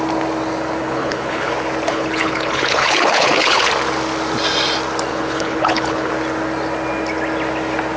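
Small boat under way on a pond: water washing along the hull over a steady low motor hum, with a louder rush of water about three seconds in.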